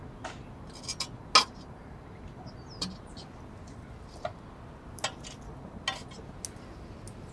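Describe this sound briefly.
Small wood campfire crackling: sparse, irregular sharp pops and snaps.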